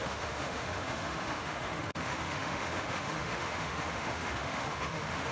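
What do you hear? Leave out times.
Bubbler fountain jet splashing up through the surface of a shallow stone-edged pond: a steady rush of water.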